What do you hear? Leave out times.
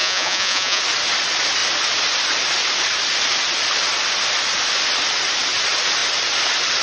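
Small waterfall pouring down a rock face into a plunge pool: a steady, unbroken rush of falling water.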